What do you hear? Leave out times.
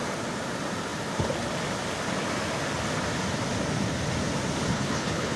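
Small sea waves breaking and foamy surf washing up a sandy beach: a steady rushing hiss that swells and eases as each set of waves comes in.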